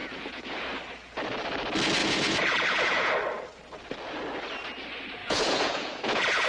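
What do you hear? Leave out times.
Bursts of rapid automatic gunfire on a film battle soundtrack.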